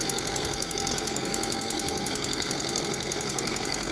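Husqvarna backpack leaf blower's engine idling with a fast, even pulsing chug.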